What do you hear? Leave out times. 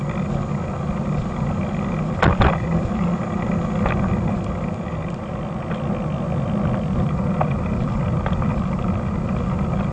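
Steady low rumble of a bike on the move, with a few sharp knocks or rattles.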